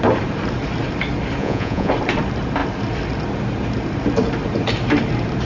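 A few faint, irregular clicks and taps over a steady low room hum, from handling things at a computer desk.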